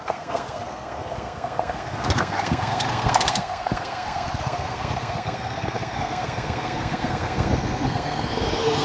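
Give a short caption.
A vehicle driving on a rough road, its engine and road noise running steadily.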